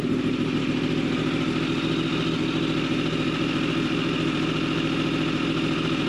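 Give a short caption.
A 2015 Yamaha R1M's crossplane-crank inline-four with an Akrapovic exhaust runs at a steady warm-up idle under a Race Tools automatic warm-up, which revs the engine on its own.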